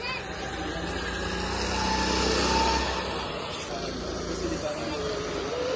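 Go-kart engines running on the track, growing louder to a peak about halfway through as karts come past, then fading, with people talking underneath.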